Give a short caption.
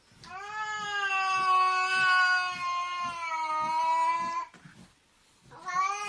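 Tabby cat giving two long, drawn-out yowls.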